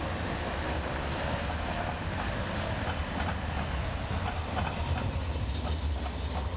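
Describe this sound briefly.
Articulated tram passing at close range, its wheels clicking over the rails above a loud, steady low rumble.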